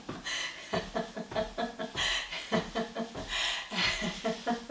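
Free laughter in a laughter-yoga session: runs of 'ha-ha' laughter in quick pulses of about five a second, broken by breathy gasps.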